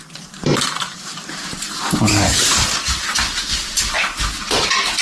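Pet dog whining briefly about two seconds in, after a sharp knock, with a few small clicks around it.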